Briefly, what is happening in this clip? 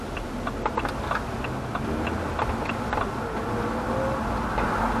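A car's turn indicator ticking steadily as the car makes a turn, heard inside the cabin over low engine and road noise.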